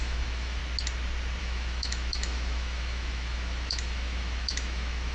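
Computer mouse clicking, about seven faint single clicks at irregular intervals, as keys of an on-screen TI-84 Plus calculator emulator are pressed one by one.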